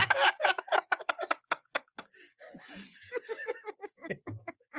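People laughing in quick, breathy pulses, loudest at the start and dying down to sparser, quieter chuckles.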